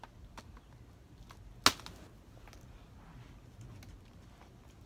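Scissors snipping the tails off plastic zip ties: a few faint clicks and one sharp snip about two seconds in.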